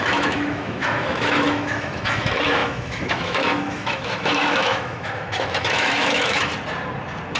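Rhythmic scraping strokes, roughly one a second and uneven in loudness, some with a brief low tone.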